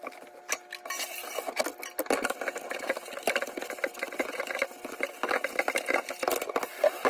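Dishes being washed by hand in a kitchen sink: a run of clinks, knocks and clatter of dishes and cutlery with rubbing and splashing, growing busier about two and a half seconds in.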